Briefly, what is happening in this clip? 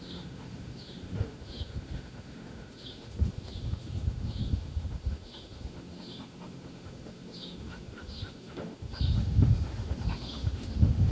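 Dogs playing on straw-covered ground.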